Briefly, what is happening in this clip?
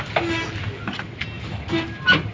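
Cats and kittens crunching dry kibble: scattered crisp clicks over a low steady hum.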